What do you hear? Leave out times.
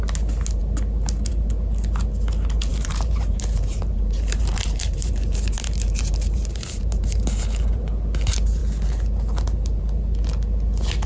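Hands handling and leafing through the papers and cards of a handmade junk-journal file, giving light rustling, crinkling and small crisp taps of paper. A steady low hum runs underneath.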